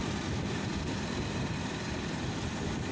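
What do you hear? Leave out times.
A motor vehicle's engine running steadily as it travels along a road, with road and wind noise around it.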